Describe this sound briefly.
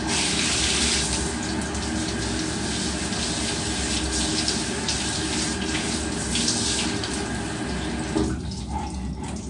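Handheld shower head spraying water steadily onto a dog's wet coat and the tiled floor.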